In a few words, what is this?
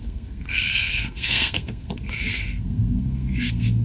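marker pen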